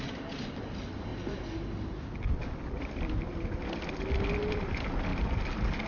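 Street noise heard from a moving bicycle: wind buffeting the microphone with low thumps, road rumble and traffic, and a faint steady whine in the second half.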